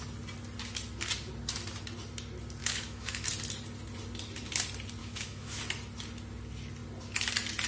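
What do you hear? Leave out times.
Silicone spatula spreading cake batter over parchment paper in a metal baking tray: irregular short scrapes, rustles and light clicks, over a low steady hum.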